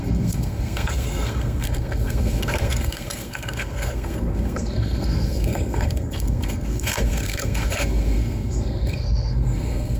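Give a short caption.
Handling noise from a plastic mobility-scooter battery box and its wiring: scattered clicks, knocks and scrapes over a steady low rumble.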